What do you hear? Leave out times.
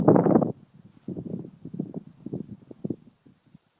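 Wind buffeting the camera microphone on an exposed ridge top.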